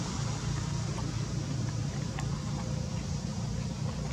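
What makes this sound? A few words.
engine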